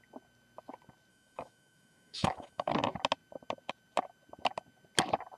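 A paper instruction booklet being handled and its pages turned: a few light clicks, then a burst of paper rustling a little over two seconds in, followed by more scattered ticks and rustles.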